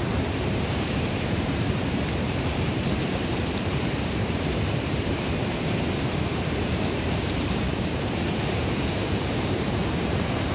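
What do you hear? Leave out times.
Fast-flowing river water rushing steadily over stones, an even, unbroken noise.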